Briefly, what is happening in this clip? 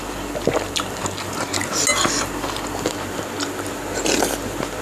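Metal spoon and fork clinking now and then against a ceramic soup bowl, between close-miked chewing and mouth sounds of someone eating soft beef meatballs in broth.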